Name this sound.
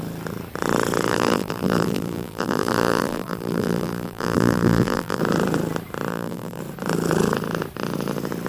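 cat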